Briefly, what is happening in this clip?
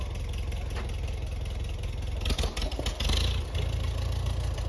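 Farmall M tractor engine running steadily.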